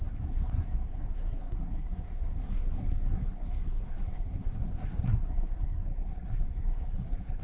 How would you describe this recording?
from Chenggong Station to Changhua Station, Zoom H4n+ Soundman OKM II